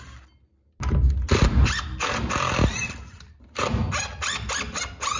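Cordless impact driver hammering as it backs the screws out of a galvanized steel truss clip, in several bursts with short pauses between them.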